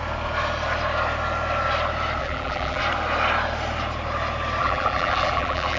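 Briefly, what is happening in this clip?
Jetsmunt TS-166 turbine of a large RC Feibo Viper model jet in flight overhead: a steady rushing jet noise with a high whine that slowly falls in pitch.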